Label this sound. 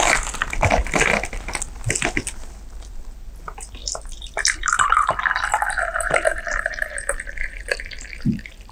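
pouring liquid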